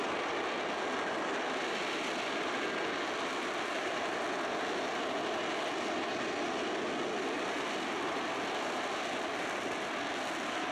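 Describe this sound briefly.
F-35B Lightning II's Pratt & Whitney F135 jet engine and shaft-driven lift fan running at high thrust in STOVL hover mode, lift-fan doors open: a loud, steady jet noise that holds level throughout.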